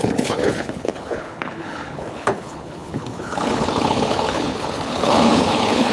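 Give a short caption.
Scattered light clicks and knocks.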